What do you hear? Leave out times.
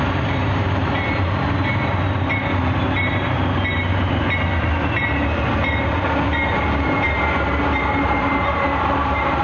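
Freight locomotive air horn sounding three blasts.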